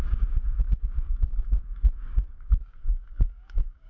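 Wind buffeting a GoPro's microphone as its wearer sprints, with rhythmic thumps from the running strides at about three a second.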